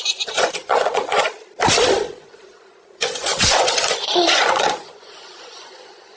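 Plastic desk-grommet cap knocking and clattering on a wooden desk as a cat's paw pushes it up through the cable hole from below. There are three sharp knocks, with noisy scuffling between them.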